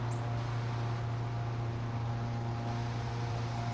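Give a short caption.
Steady low machine hum with a faint even hiss, as from a fan or motor running at a distance.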